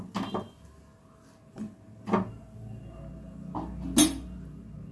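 Silicone spatula working a rolled crepe in a nonstick kadai: a quick run of soft knocks against the pan, a single knock about two seconds later, then a sharp clink near the end, the loudest sound.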